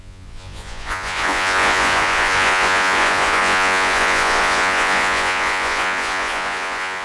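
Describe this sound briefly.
Concert audience applauding.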